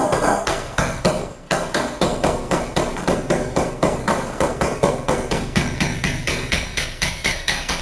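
Ball peen hammer tapping a chisel in quick, even light blows, about four a second, with a slight metallic ring, chipping out old mortar from around a glass block.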